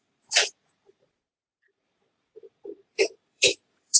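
A few short, sharp breath or sniff noises from a man close to the microphone: one about half a second in and two near the end, with faint soft mouth sounds between them and dead silence in the gaps.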